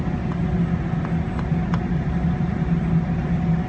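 Steady low engine-like machinery hum. Four faint ticks come in the first two seconds as a stylus taps number keys on a touchscreen.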